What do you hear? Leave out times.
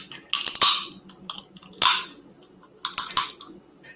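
Crab leg shells cracking and snapping as they are broken open and eaten close to the microphone.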